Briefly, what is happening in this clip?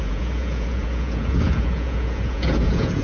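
Rear-loading garbage truck running steadily while its hydraulic bin lifter raises a large wheeled rubbish bin, tips it into the hopper and lowers it again.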